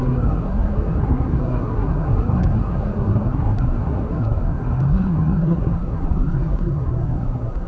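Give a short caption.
Toyota MR2 AW11's mid-mounted four-cylinder engine heard from inside the cabin at speed, over road and wind rumble. The engine note holds steady between changes.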